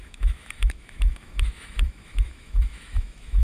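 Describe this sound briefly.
A runner's footfalls.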